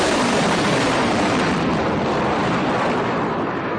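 Missile's rocket motor firing at launch: a loud, steady rushing noise that slowly fades near the end as the missile climbs away.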